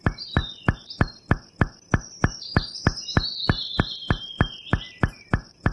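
Added soundtrack of steady, evenly spaced clicks, about three a second, with high wavering chirps above them.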